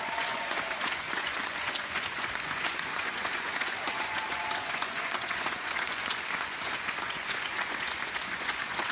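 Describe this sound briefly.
Large theatre audience applauding, a dense, steady clapping that keeps an even level throughout.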